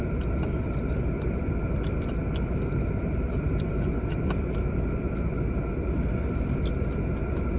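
Steady low rumble and hum of a car at idle, heard from inside the cabin, with a faint steady whine over it. Scattered light clicks and ticks come from food being chewed and handled.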